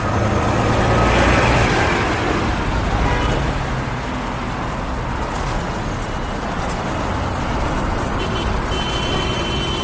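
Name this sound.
traffic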